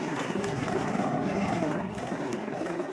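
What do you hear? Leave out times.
Firefighting helicopter hovering low over a lake while it picks up water on its long line, the main rotor beating steadily over the engine.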